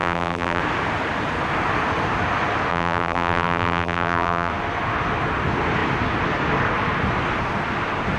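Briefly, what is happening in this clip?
Jet engines of a Thai Airways Airbus A380 and nearby airliners running at taxi power: a loud, steady rush of turbofan noise with no sudden events.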